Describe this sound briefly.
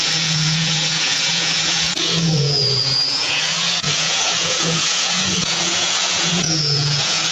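Small handheld electric sander running against the wood of a panel door: a loud, steady whir and rasp.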